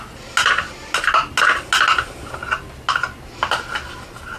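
Irregular light clicks and short scrapes of a small utensil against a plastic measuring cup, scraping honey out into a mixing bowl.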